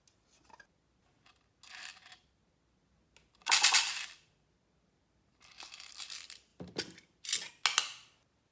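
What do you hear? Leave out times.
Small plastic beads poured out of their containers onto slime in a glass dish, heard as a few separate pours of hard little pieces dropping, with short quiet gaps between.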